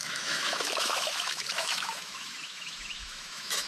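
Water splashing and trickling as a small hooked fish is reeled to the kayak and lifted out, with irregular splashes in the first two seconds that then settle.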